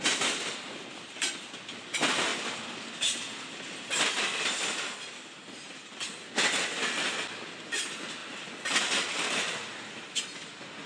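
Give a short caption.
Double-stack intermodal freight train rolling past.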